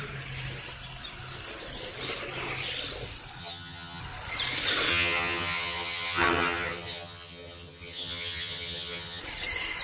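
Electric RC drift car running on asphalt: its motor and tyres scrubbing as it slides, swelling twice when it drifts past close by, about halfway through and again about six and a half seconds in.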